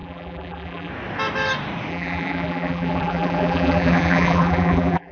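Motor vehicle on the road approaching and growing steadily louder, with a horn giving two short toots about one and a half seconds in; the sound cuts off abruptly near the end.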